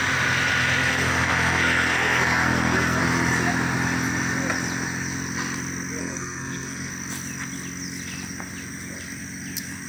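A vehicle engine hums steadily. A rush of noise swells about one and a half seconds in and then slowly fades.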